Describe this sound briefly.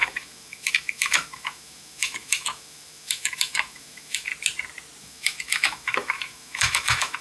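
Typing on an Ortek MCK-84 keyboard with vintage SKCM Blue Alps switches: quick bursts of clicky keystrokes, each a low-pitched click with a chunky bottoming-out thunk.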